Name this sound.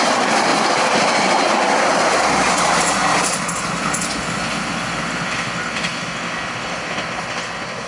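train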